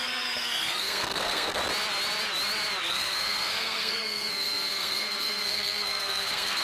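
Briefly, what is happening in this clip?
Motors of an X550AIOP quadcopter whining in flight, heard through the analog FPV video downlink: several separate pitches drift up and down together as the throttle changes.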